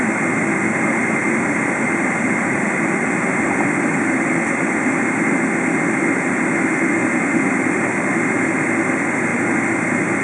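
Cabin noise inside a Boeing 777-300 taxiing after landing, its jet engines at low power: a steady noise with a faint, steady high tone running through it.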